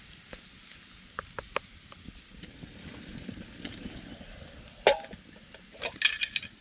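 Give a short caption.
Metal camp cookware being handled: a utensil clinking, knocking and scraping against a pot in scattered light strikes, with a handful of louder clanks.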